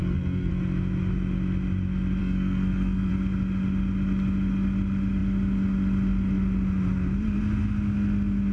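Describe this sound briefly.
Motorcycle engine running at a steady cruise, heard from the bike with a constant rush of wind and road noise.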